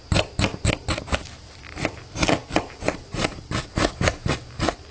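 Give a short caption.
Hobby-knife blade slicing through packed kinetic sand.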